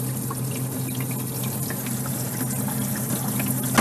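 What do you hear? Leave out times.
Brema ice maker running: its water pump hums steadily while water sprays and splashes inside the freezing chamber.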